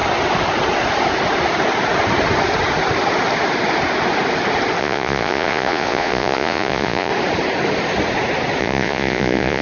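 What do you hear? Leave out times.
Shallow mountain river rushing over rocks and stones: a steady, even rush of flowing water.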